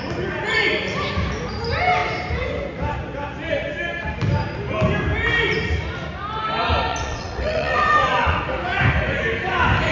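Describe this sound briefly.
Basketball dribbled on a hardwood gym floor, with repeated bouncing thumps, amid players' and spectators' voices echoing in a large gym.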